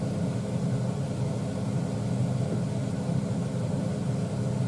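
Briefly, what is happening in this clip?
Steady low mechanical hum of kitchen appliances running.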